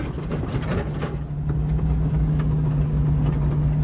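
Jeep Wrangler's engine running slowly in low gear, heard from inside the cabin: a steady hum, with a few short rattles and clicks in the first second or so.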